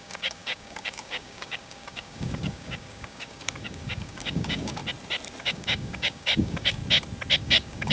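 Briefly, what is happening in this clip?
Red-legged partridge calling.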